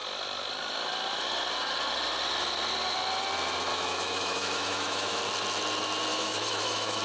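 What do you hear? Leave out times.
Kawasaki ZX-10R inline-four motorcycle engine pulling away at low revs and accelerating.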